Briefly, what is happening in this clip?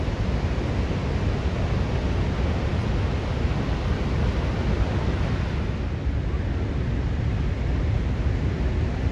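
Steady roar of Niagara Falls: tons of water pounding down at the Horseshoe Falls and the churning river below, a deep, continuous rush of noise.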